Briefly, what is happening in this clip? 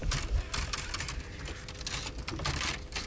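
Scattered light clicks and knocks of fishing tackle being handled on a bass boat, with wind rumbling on the microphone and a faint steady hum underneath.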